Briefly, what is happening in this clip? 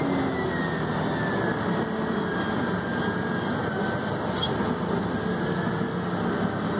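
Haul truck's diesel engine running as the truck drives, heard from inside the cab.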